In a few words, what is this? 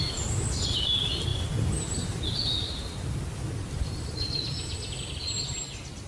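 birds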